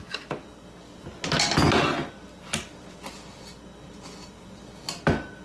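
Metal utensil knocking and scraping against a stainless steel mixing bowl as cookie dough is scooped out onto a metal baking sheet, in scattered clicks and knocks. The loudest clatter comes about one and a half seconds in, and another knock near the end leaves a short ring.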